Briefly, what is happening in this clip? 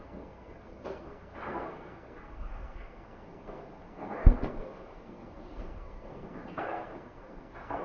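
Scattered soft knocks and clicks over a faint murmur.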